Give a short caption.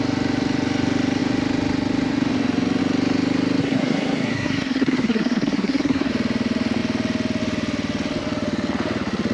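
Dual-sport motorcycle engine running under way on a dirt trail.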